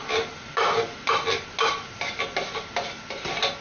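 Metal spoon scraping and clinking against a can and a small stainless saucepan as stew is spooned out, a couple of short ringing clinks a second, the loudest about a second in.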